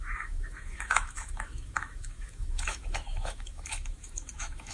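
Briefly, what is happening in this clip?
Baby macaque biting and chewing pieces of soft fruit: irregular wet chewing, small smacks and clicks.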